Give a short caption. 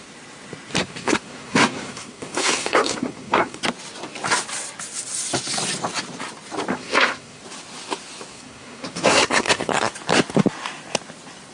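Sheets of paper being handled and swapped on an upholstered seat.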